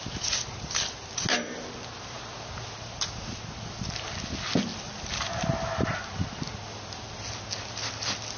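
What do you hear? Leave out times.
Knife work on a lamb carcass: a butcher's knife cutting the shoulder free through muscle and connective tissue.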